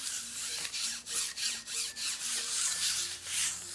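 Baren rubbed hard in brisk strokes over the back of a sheet of paper laid on an inked woodblock, hand-pressing a block print. A dry, scratchy rubbing, about two to three strokes a second.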